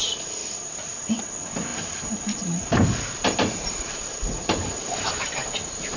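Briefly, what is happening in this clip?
Steady, unbroken high-pitched chorus of insects such as crickets.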